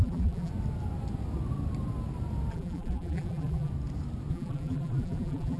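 A steady low rumble of wind and rippling water at a kayak's waterline. Over it, a faint distant siren wails, its pitch gliding slowly down and back up.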